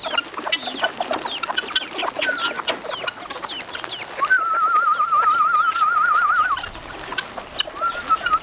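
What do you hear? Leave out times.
Flock of farmyard chickens and chicks around scattered grain, with many short falling peeps and clucks.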